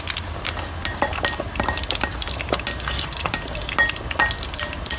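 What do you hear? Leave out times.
Scattered, irregular light clinks and taps of a utensil against a cooking pot as pieces of fish are put into a pot of congee, over a faint steady low hum.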